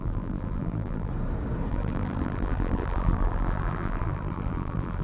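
Toyota Camry hybrid driving along, a steady low road and tyre rumble with no change in engine pitch.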